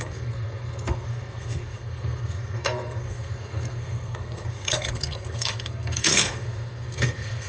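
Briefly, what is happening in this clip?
Hand-unscrewing the toilet supply line's plastic coupling nut from the fill valve shank and pulling the line free: light clicks, rubs and rattles of plastic and metal.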